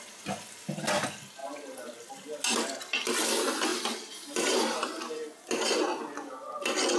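Metal ladle stirring boiled daal maash into hot fried masala in a metal pressure cooker: a sharp knock of the ladle on the pot about half a second in, then repeated scraping strokes against the pot, about one a second, with a sizzle as the wet daal meets the hot masala.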